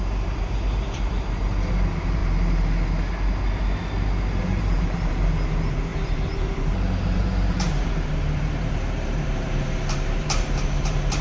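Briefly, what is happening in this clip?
Heavy truck diesel engine running steadily.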